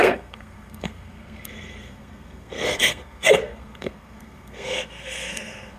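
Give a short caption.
A woman with hiccups sneezing several times, with short hiccups and breaths in between.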